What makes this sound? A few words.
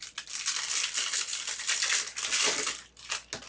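foil wrapper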